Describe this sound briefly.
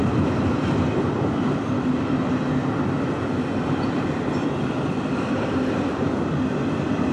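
Double-stack intermodal well cars of a freight train rolling past: a loud, steady rumble of steel wheels on the rails, with a few faint steady ringing tones above it.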